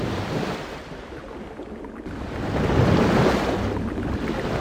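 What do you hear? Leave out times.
Ocean surf.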